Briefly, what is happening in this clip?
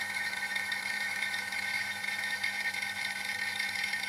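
Vacuum pump running steadily with a high whine, pulling a vacuum on a resin-degassing chamber as trapped air bubbles out of the resin.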